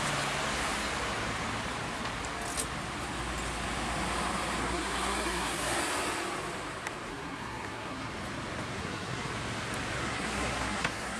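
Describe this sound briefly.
Street traffic noise: road vehicles passing continuously, the rumble swelling and easing.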